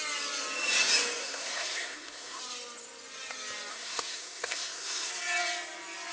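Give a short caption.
Kevlar thread being pulled through the rubber of a truck tyre sidewall as it is hand-stitched with an awl.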